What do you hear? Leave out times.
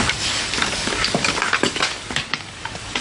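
Steady hiss of an old, worn broadcast or tape recording.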